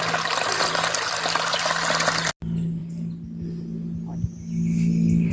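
Small woodland stream splashing over a little waterfall, a steady rushing trickle. It cuts off abruptly about two and a half seconds in, and a quieter stretch with a steady low hum follows.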